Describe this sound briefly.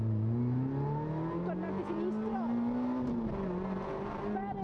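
Peugeot 106 rally car's engine heard from inside the cabin, pulling hard up through the gears from a standing start.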